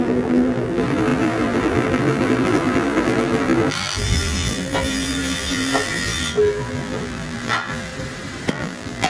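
Workshop noise: a steady machine hum with hiss, which changes about three and a half seconds in to a higher, brighter hiss, followed by several sharp metallic knocks and clinks near the end.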